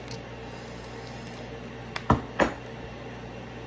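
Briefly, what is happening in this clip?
Eating a balut (boiled fertilized duck egg): soft squishy eating sounds and light clicks of a small spoon against the eggshell, over a steady room hum.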